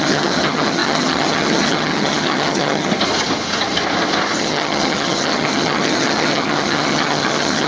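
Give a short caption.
Diesel engine of heavy earthmoving machinery running steadily, a dense, even noise without breaks or pauses.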